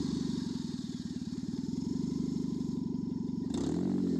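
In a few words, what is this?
car engine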